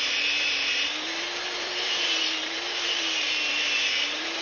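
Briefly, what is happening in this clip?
Electric angle grinder running steadily while its wheel grinds down the welded seams of a brass stove fuel tank. The motor's whine dips in pitch again and again as the wheel is pressed into the metal.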